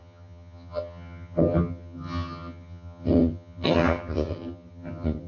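Hands handling an Apple TV 4K streaming box and its remote and setting them down on a cutting mat: a series of light knocks and clicks with short rustles, the loudest about one and a half seconds in and again about four seconds in.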